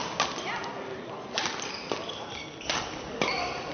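Badminton rally: rackets striking the shuttlecock in several sharp hits about a second apart, echoing in a large sports hall, with short high squeaks of shoes on the court floor.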